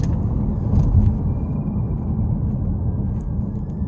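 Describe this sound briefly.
Steady low road and drivetrain rumble inside a moving Chevrolet Malibu hybrid.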